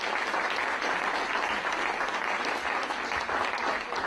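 Audience applauding: dense, steady clapping that begins to thin out near the end.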